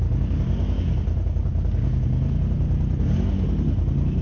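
ATV engines idling in a steady low drone, with one engine revving up and dropping back twice, about half a second in and again after about three seconds.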